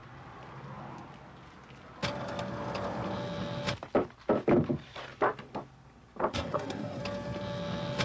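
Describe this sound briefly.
Photocopier running off copies in repeated passes.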